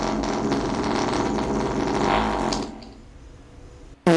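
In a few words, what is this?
fart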